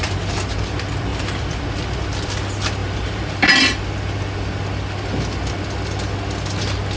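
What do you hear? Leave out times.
Cooking in an aluminium pot over a steady low hum.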